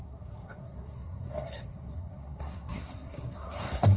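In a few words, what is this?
oil jug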